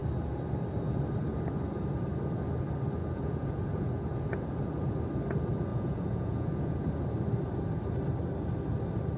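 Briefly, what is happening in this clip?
Car driving on a wet road, heard from inside the cabin: a steady rumble of engine and tyre noise, with a faint whine that drifts slowly in pitch and a few light clicks.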